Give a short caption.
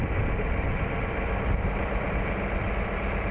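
Engine of a heavy military six-wheel truck running steadily as the truck moves slowly through shallow floodwater, with a continuous low hum.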